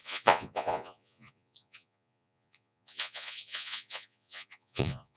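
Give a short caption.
Trading-card pack wrappers being torn open and crinkled, and cards handled and shuffled, in irregular clusters of short rustling bursts with a couple of sharper knocks.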